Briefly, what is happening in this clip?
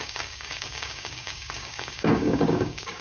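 Chopped garlic sizzling in hot oil in a nonstick frying pan, a steady hiss.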